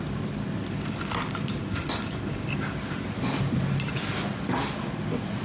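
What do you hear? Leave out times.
Fork and knife cutting through soft eggy bread and banana on a plate, with scattered light clicks and scrapes of metal cutlery against the plate.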